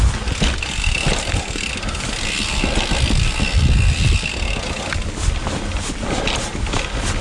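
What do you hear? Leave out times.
Mountain bike climbing a rocky, rooty dirt trail: tyres rolling over dirt, roots and rocks, with scattered clicks and knocks from the bike's drivetrain and frame.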